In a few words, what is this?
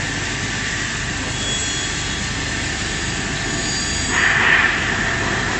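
car wash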